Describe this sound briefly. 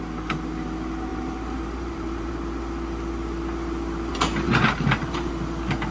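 Cat wheeled backhoe loader's diesel engine running steadily as the backhoe arm works, with scattered clanks and knocks from the bucket and arm digging mud and stones.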